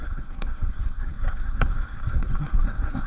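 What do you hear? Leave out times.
Mountain bike descending a rough dirt forest trail, heard through an onboard action camera: a constant rumble of wind and tyres on dirt, with rattles and knocks from the bike over roots and bumps.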